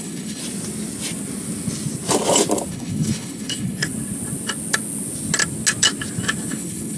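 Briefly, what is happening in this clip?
Scattered metallic clinks, scrapes and knocks of hand work as a new starter motor is fitted under a 1971 VW bus.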